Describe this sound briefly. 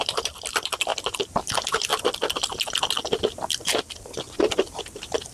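A person crunching and chewing crisp Indian street snacks, spoonfuls of papdi chaat with sev and a samosa, in close, irregular crunchy bites.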